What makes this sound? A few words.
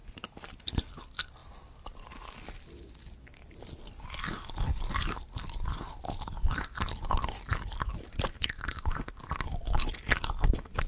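chewing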